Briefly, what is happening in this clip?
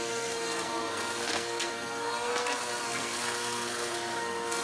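Upright bagless vacuum cleaner running over a shag rug: a steady motor whine that wavers slightly as it is pushed back and forth. Sharp clicks and rattles come now and then as bits of confetti and sequins are sucked up.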